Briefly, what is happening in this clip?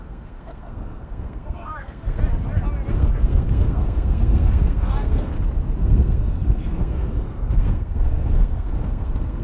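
Wind buffeting the microphone.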